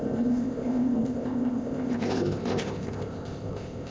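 Elevator car doors sliding open, the door operator's motor humming steadily for about two seconds, followed by a few sharp knocks.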